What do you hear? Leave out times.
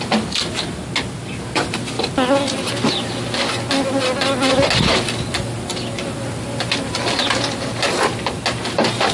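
Honey bees buzzing around an opened hive, the buzz swelling and fading, with scattered sharp clicks and knocks as the honeycomb is pulled out of the roof eave.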